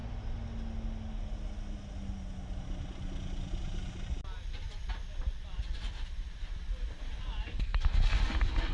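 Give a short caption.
Railway engines standing at a station.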